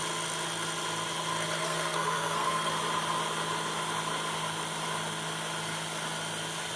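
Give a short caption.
Spindle of a small Chinese 1310 CNC engraver, driven by an offset 750 motor through a reduction, milling brass with a 2 mm four-flute end mill. It makes a steady whine of several held tones that does not change.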